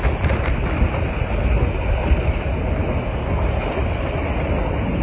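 Motorboat under way at sea: a steady low engine rumble mixed with wind and water noise.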